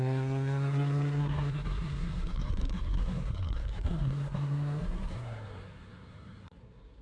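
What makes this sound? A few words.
car engine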